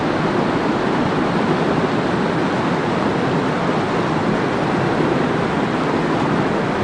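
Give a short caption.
A stream running over smooth bedrock ledges in small cascades: a steady rush of flowing water that holds even throughout.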